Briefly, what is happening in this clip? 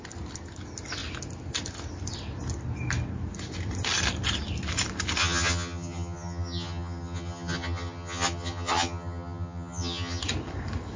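Handling noise from a zippered case of small metal tools.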